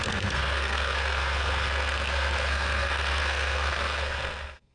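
Steady, loud mechanical rumble, like a machine running, with a quick run of about eight sharp clicks at the very start; it cuts off suddenly near the end.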